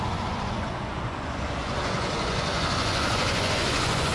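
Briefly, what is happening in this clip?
Loaded logging trucks passing at close range: heavy diesel engines pulling under load with tyre and road noise.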